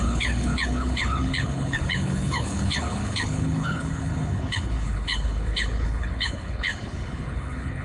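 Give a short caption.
Eurasian coots calling during a skirmish.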